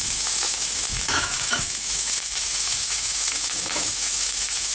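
Sliced red peppers sizzling in hot olive oil in a frying pan on high heat: a steady hiss, with a couple of brief clicks about one and a half seconds in.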